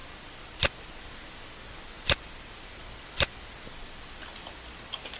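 Three single computer mouse clicks, each short and sharp, spread over a few seconds, then a few faint soft ticks near the end.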